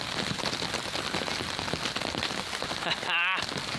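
Steady rain falling, with scattered ticks of drops striking. A little past three seconds in, a short wavering voice sound rises above it, the loudest thing heard.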